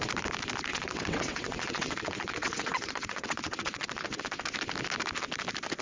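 A trail field recording played back eight times fast: a dense, rapid rattle of clicks over a hiss.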